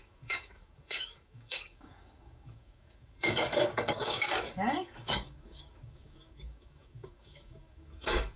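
A utensil taps sharply against a bowl about five times, roughly half a second apart, as beaten eggs are scraped out into a stainless steel stand-mixer bowl. This is followed by handling clatter against the metal bowl and a single loud knock near the end as the mixer is handled.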